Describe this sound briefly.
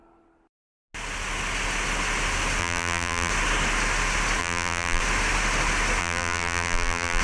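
A city bus engine running steadily, heard from inside the driver's area, with a constant low hum.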